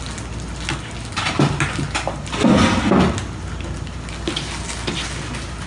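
Cotton fabric pieces being handled and gathered up on a cutting mat: a few short rustles and light knocks, the loudest two close together about two and a half seconds in.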